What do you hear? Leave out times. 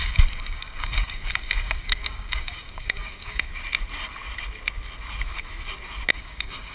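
Rubbing and bumping noise from a GoPro strapped to a moving dog.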